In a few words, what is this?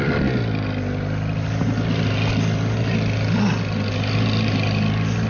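outboard motor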